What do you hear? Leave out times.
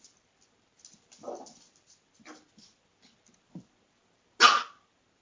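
Small dogs barking during play-fighting: about a dozen short, sharp barks at irregular intervals, a few of them lower and weaker.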